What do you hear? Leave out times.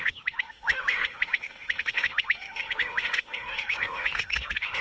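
Quails calling over and over in a dense, rapid stream of calls.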